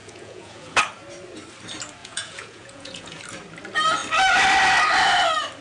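Water splashing and dripping as cut taro stolons are lifted out of a steel bowl of water, with a sharp knock about half a second in. About three and a half seconds in, a rooster crows, one loud call of nearly two seconds that rises, holds and falls away at the end.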